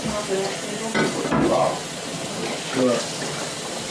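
Dishes knocking together as they are handled at a kitchen counter: two sharp clinks close together a little over a second in, the second louder, over a steady background hiss.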